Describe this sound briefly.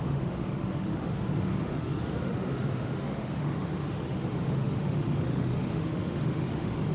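Steady city road traffic noise with a constant low hum.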